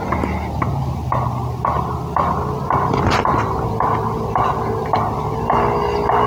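Footsteps walking steadily over wet, muddy ground, about two steps a second, each a short sharp slap.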